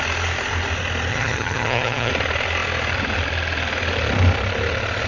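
Reciprocating saw running at full speed, its blade cutting through the metal end of a microwave oven magnetron: a steady, loud sawing with one brief louder peak about four and a half seconds in, as the cut nears completion.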